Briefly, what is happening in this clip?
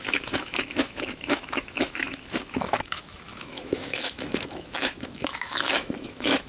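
Crisp green lettuce leaves bitten and chewed close to the microphone: a steady run of wet crunches.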